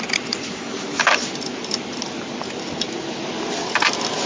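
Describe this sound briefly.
Light metal clinks and taps of a wrench and the bolts and sheet-metal heat shield on a small Honda engine's exhaust as it is being removed, with a few sharper clinks.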